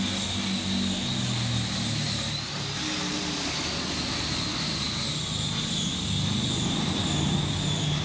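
Steady running noise of a workshop machine, with a constant high whine over a low hum.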